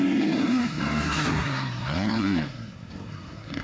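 Enduro motorcycle engine revving, its pitch climbing and falling again and again as the throttle is blipped. It is loud up to a last rev about two seconds in, then drops to a quieter, lower note.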